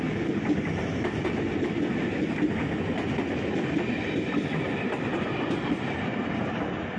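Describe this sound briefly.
Electric commuter train passing close by, a loud steady rumble with wheels clattering over the rails.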